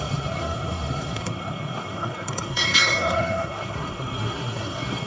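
Mitsubishi light truck's diesel engine running steadily as the loaded truck pulls slowly through deep mud ruts. There is a single knock near the start and a short high tone about two and a half seconds in.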